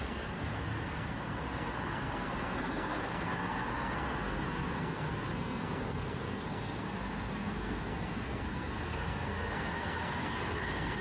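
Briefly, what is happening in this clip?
A column of fire engines driving past one after another: the diesel engines and tyres of a command van and several fire trucks swell and fade as each passes.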